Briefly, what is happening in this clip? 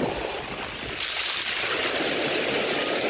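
Sea waves breaking and washing up a beach.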